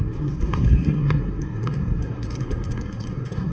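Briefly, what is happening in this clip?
Tennis ball struck by a racket.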